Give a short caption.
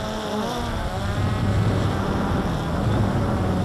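DJI quadcopter's motors and propellers whining, heard from its own onboard camera, the pitch rising and falling as the throttle changes.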